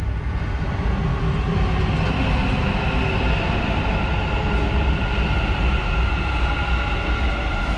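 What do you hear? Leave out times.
Dubai Metro train pulling into an elevated station: a low rumble with a steady electric whine.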